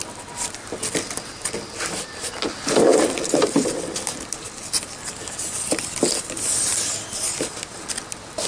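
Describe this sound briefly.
Clear monofilm sail film crinkling and rustling under hands as adhesive tape is laid and pressed down along a seam, with scattered small clicks and ticks.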